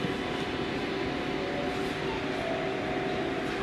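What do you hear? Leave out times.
Interior running noise of an R188 subway car: a steady rumble with a few faint, steady hums as the train moves along a station platform.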